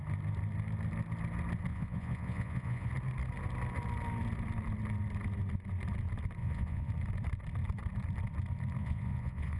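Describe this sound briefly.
Suzuki SV650's 90-degree V-twin engine running hard at racing speed, revs climbing and dropping several times through the gears and corners.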